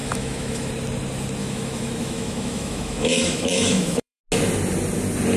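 An engine idling with a steady, even hum. About three seconds in, two short loud bursts of sound cut through it, followed by a brief dropout.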